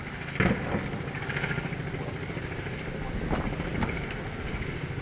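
One loud firework bang about half a second in, followed by a few fainter pops a few seconds later, over a steady background hum.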